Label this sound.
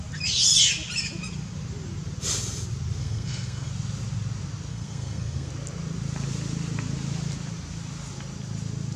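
monkey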